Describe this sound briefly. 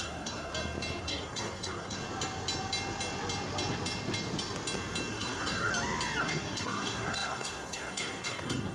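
Small park train running past on its track.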